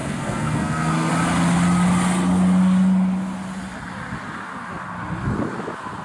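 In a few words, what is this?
rally car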